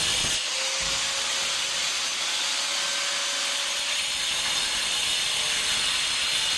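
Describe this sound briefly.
Hand-held angle grinder cutting a ceramic floor tile: a steady motor whine under the gritty hiss of the disc through the tile, with a couple of light knocks in the later part.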